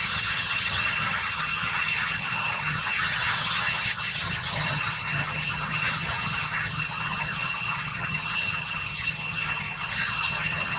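Steady outdoor ambience: an even background hiss with a faint, constant high-pitched whine running through it.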